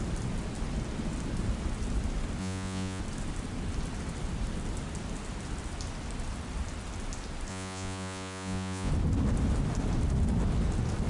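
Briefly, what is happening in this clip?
Steady rain falling, with rolling thunder.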